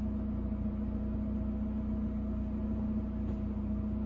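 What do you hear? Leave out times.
Steady mechanical running with a strong even hum from the bagged Chevrolet S10 pickup.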